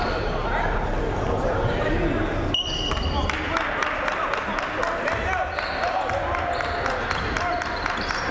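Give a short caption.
Basketball game sounds echoing in a large gym: a ball bouncing on the hardwood floor, with players' and spectators' voices and short high squeaks mixed in.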